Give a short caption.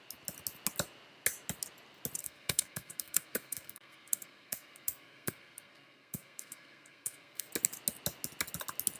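Typing on a computer keyboard: quick, irregular key clicks in short runs as lines of code are entered.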